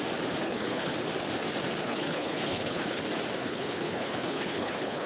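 Steady rush of wind and tyre noise from a road bike rolling on pavement, heard through a handlebar-mounted action camera's microphone, with a few faint ticks and one sharper click about two and a half seconds in.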